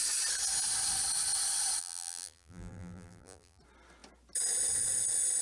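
Compressed air from a portable 50 PSI air tank hissing through the ports of a furnace condensate trap in two blasts: one lasting about two and a half seconds, then a second starting about 4.3 seconds in. The air is blowing out a blockage in the trap.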